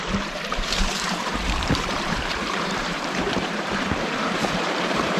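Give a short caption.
Stream water running over rocks: a steady rushing flow.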